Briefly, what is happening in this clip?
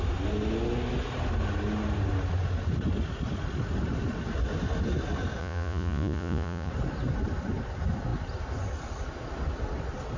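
Street traffic with wind rumbling on the microphone.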